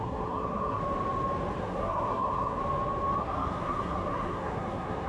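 Sound-design drone for a title sequence: a sustained whistling tone that rises slightly a moment in, then drifts slowly up and down, over a low rumbling noise. It opens with a single typewriter-like click.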